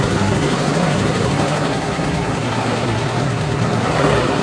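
Longtail boat's engine running steadily under way, loud and even, with a hiss over it.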